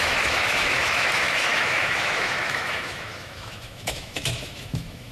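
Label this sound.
applause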